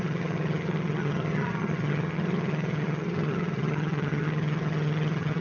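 A small boat's engine running steadily at an even speed, its drone and rapid firing pulses unchanging.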